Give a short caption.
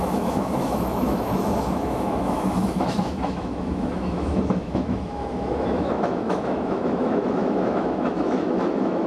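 Hanshin Railway electric train running on the rails, its wheels clattering over the rail joints.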